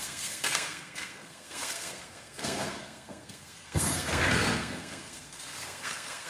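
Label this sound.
thump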